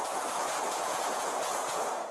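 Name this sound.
gunshots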